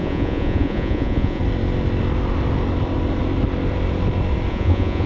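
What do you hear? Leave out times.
Motorcycle engine pulling hard under acceleration.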